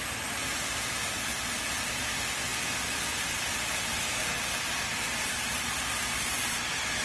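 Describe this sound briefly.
Large band sawmill running: the saw's motor and blade make a steady, even whir with a hiss, unbroken throughout.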